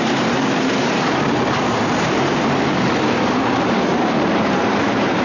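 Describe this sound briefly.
Several IMCA Hobby Stock dirt-track race cars running hard around the oval, a loud, steady engine drone whose pitch wavers up and down as the cars pass and go into the turns.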